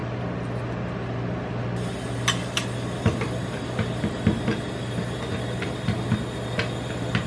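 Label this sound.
spatula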